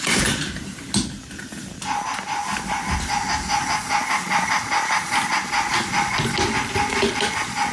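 Three sharp knocks of wooden toy pieces. Then, from about two seconds in, the small electric motor of a battery-powered Brio toy train starts up and runs with a steady whine.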